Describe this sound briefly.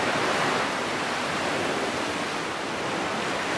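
Ocean surf breaking and washing onto a sandy beach.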